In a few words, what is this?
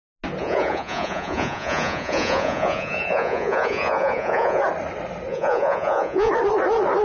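dog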